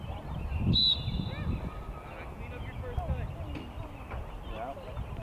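One short, shrill whistle blast about half a second in, with a fainter high tone trailing for another second or so. Underneath are distant scattered voices of spectators and players, and wind rumbling on the microphone.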